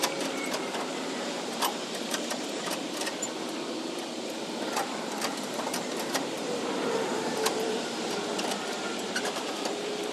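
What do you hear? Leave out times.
A motor running, its pitch slowly rising and falling, with many sharp clicks and clanks scattered through it.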